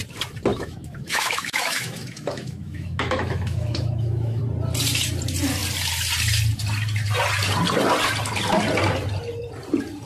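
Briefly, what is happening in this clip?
Water splashing and sloshing in a plastic basin as hands rinse cut pompano pieces, in irregular bursts.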